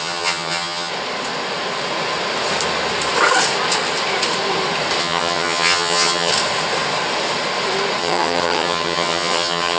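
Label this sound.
wrapping paper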